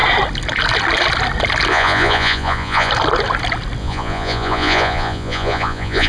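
Shallow pond water splashing and sloshing in irregular bursts as a large channel catfish is held in it by hand and moved about to revive it before release.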